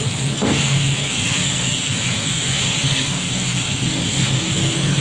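Marinated beef sizzling steadily in hot oil in a frying pan, with a light knock just under a second in.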